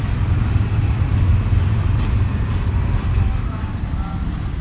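Low rumble of a departing passenger train, slowly fading as it pulls away down the track.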